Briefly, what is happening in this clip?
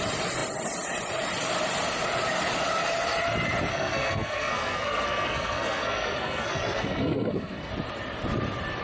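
Amtrak passenger train of Amfleet coaches rushing past at speed: steady wheel and air noise with a thin ringing whine from the wheels on the rails. Later the noise falls away as the train recedes, with a few separate clacks as its wheels cross rail joints and switches.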